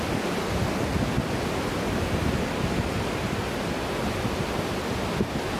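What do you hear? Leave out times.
Ocean surf breaking steadily on a sandy beach, with wind buffeting the microphone in low rumbling gusts.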